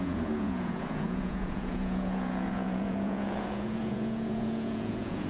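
A red Ferrari mid-engined V8 spider running at low revs as it drives slowly by. Its note drops over the first second and a half, then holds steady.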